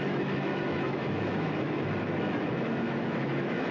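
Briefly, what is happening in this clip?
Whitewater rapids rushing, a steady roar of churning water.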